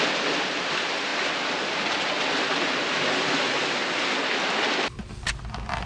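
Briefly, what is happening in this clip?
Steady wash of sea waves and wind on the open water.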